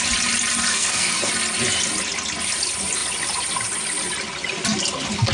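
35-year-old standard toilet flushing with its supply valve shut, a steady rush of water as the tank and bowl empty. A few knocks near the end.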